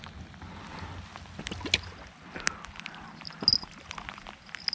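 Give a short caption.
Fishing rod, reel and line handled in a rain jacket: rustling and scattered small clicks.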